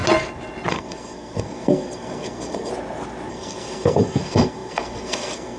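Clicks, taps and knocks of a watch box being handled and opened, scattered irregularly, over a faint steady hum.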